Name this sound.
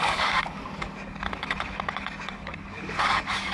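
waves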